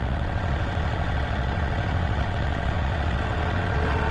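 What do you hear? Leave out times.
John Deere 3025E compact tractor's three-cylinder diesel running as it drives forward, pulling on a strap tied to its three-point hitch.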